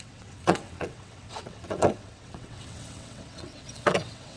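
A handful of sharp knocks and clacks from fishing gear being handled on a wooden dock. The loudest come about a second in, at two seconds and near the end, over a faint steady low hum.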